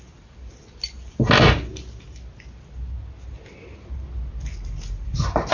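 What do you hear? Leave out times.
Small handling sounds from a wristwatch being opened with a rubber ball caseback opener.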